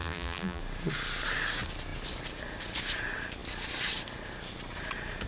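Black ink pad dabbed and rubbed across paper over dried texture paste, a soft scratchy swish with each stroke, several strokes about a second apart.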